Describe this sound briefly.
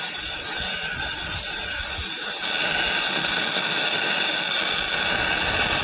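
MIG welding arc sizzling steadily as square steel grouser bars are welded onto a dozer's steel track shoes.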